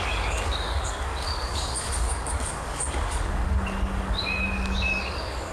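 Woodland birds chirping and calling in many short notes over a low, steady outdoor rumble. A faint steady hum joins about three and a half seconds in and fades out before the end.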